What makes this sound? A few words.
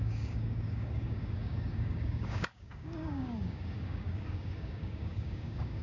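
softball bat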